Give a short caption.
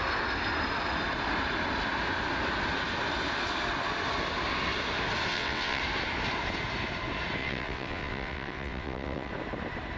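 Boeing 747's four jet engines on landing approach.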